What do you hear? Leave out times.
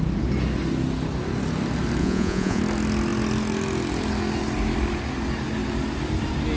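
Street traffic.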